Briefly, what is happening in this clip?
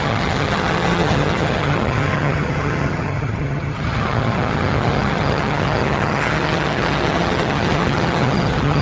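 Sea waves washing onto the shore.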